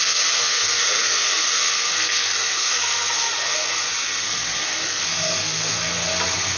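Ginger-garlic paste and turmeric sizzling in hot oil in an aluminium pressure cooker, a steady frying hiss as the paste is fried.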